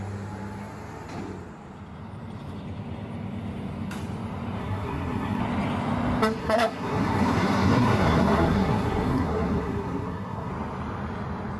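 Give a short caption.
Diesel trucks running past on a road, one after another.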